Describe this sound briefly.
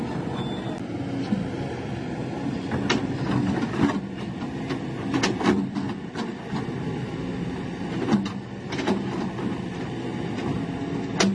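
Small Komatsu crawler bulldozer's diesel engine running steadily under load as it pushes dirt, with scattered sharp clanks.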